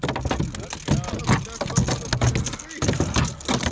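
A dense run of rapid clicks, knocks and rustling from gear being handled on a plastic kayak while a bass is being landed, with a few short vocal sounds in the first second or so.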